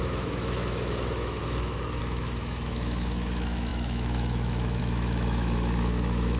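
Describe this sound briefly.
Mahindra tractor's diesel engine running steadily under load as it pulls a soil-laden trolley up a dirt ramp.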